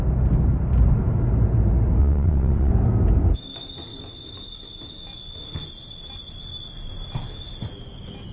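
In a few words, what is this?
film sound effect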